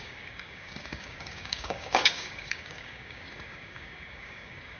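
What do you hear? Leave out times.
A utility-knife blade carving a hard bar of Eubos soap, chips cracking and flaking off in crisp clicks and crackles.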